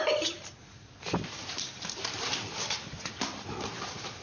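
Someone rummaging through a bag: rustling and small knocks, with a dull thump about a second in. A brief bit of voice is heard at the very start.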